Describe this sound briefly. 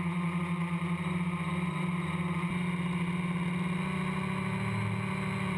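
Quadcopter's motors and propellers running steadily as heard from its onboard camera, the pitch shifting in steps a few times with the throttle.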